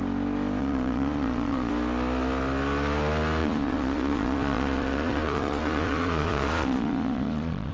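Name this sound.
motorcycle engine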